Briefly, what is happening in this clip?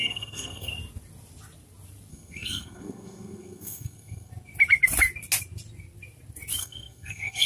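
Yellow-vented bulbul singing short bubbling phrases, about four of them spread apart, with sharp taps and flutters in between as the bird moves about its cage.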